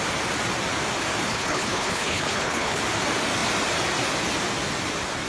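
Fast-flowing muddy floodwater in a swollen river, rushing over rocks in a steady, even noise.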